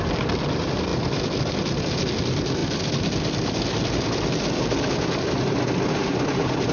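Water jets and spinning cloth brushes of an automatic tunnel car wash spraying and scrubbing the car, heard from inside the cabin as a loud, steady wash of noise.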